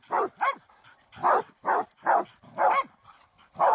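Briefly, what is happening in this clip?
Pig dogs bailing.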